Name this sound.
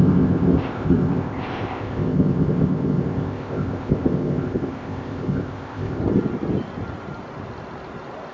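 wind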